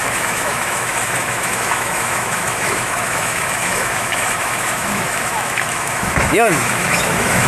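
Steady rush of churned pool water. About six seconds in comes a sudden low thump, followed by a hiss of gas as a six-person canister life raft bursts open and starts to inflate, with a short shout over it.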